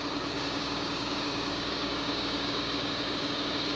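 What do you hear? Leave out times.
Concrete mixer truck's diesel engine running steadily at a constant pitch while its drum turns to discharge concrete down the chute.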